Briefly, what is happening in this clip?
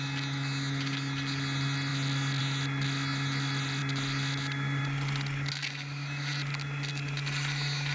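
RC airboat's electric motor and air propeller running with a steady buzzing hum.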